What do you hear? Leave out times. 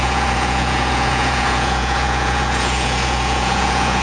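Piper PA28-161 Warrior II's four-cylinder Lycoming engine and propeller running steadily, heard from inside the cabin on landing approach.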